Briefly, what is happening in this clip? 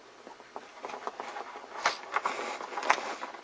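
Camcorder handling noise over a faint steady hiss.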